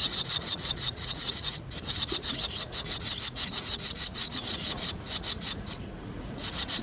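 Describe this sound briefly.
Swallows calling at the nest.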